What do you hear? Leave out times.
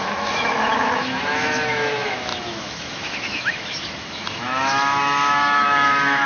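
Blonde d'Aquitaine calves mooing.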